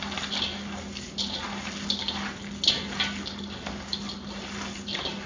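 Hands squishing and kneading a raw ground-beef meatloaf mixture in a stainless steel bowl: soft, irregular wet squelches. A steady low hum runs underneath.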